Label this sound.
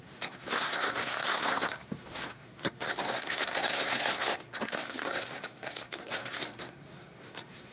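tissue paper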